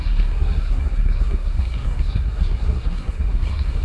鹽埕區南端里, Kaohsiung City - walking
Walking through the park and parking, Birds singing, Morning park